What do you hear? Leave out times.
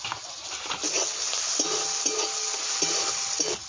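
Onion, ginger-garlic paste and tomato masala frying in oil in a kadai, sizzling as a metal spatula stirs and scrapes it. A few scrapes and taps come first.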